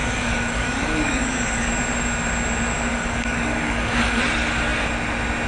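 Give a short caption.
Homemade 550-size quadcopter's motors and 8x5 props humming as it flies.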